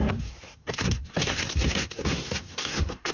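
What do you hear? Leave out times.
Plastic-wrapped tissue and wipe packs crinkling and rustling as they are handled and packed tightly one after another into a drawer.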